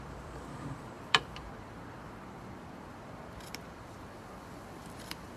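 Steel bonsai cutters snipping into a young kukui (candlenut) trunk: one sharp snip about a second in, then two fainter clicks of the blades.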